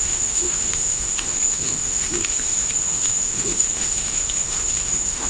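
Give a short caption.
Wild boar (sow and piglets) foraging and grunting: short low grunts scattered irregularly.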